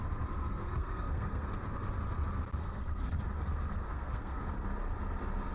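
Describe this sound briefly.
Racing go-kart engine running hard on track, its pitch rising on the straights and dropping back for the corners, again and again, heard from the kart's onboard camera.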